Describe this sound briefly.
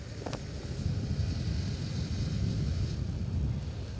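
Honda CB150R single-cylinder motorcycle under way.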